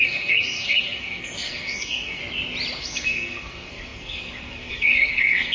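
Birdsong: a continuous run of short, clear whistled phrases that rise and fall, overlapping one another.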